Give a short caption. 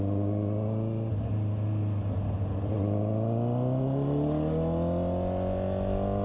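Honda CB650R's inline-four engine under way.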